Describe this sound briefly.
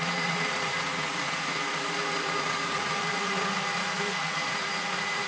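Homemade CNC router's high-speed spindle driving an end mill through an aluminium plate, a steady whine with the grinding chatter of the cut, over the hiss of the minimum-quantity-lubrication air nozzle.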